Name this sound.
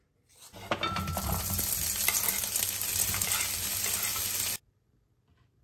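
frying pan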